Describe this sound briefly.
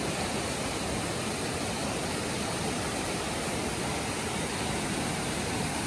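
Mountain river rapids: whitewater rushing over boulders as a steady, full rush of water.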